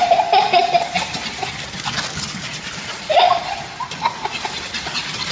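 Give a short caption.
Small dog's whining and yipping while play-fighting a kitten.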